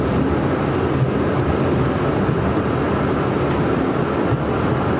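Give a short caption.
An R68 subway car running at speed, heard from inside the car.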